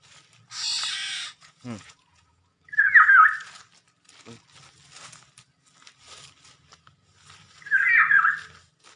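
Two loud calls of a black-naped oriole (kepodang), each under a second and about five seconds apart. A short rustling hiss comes about half a second in.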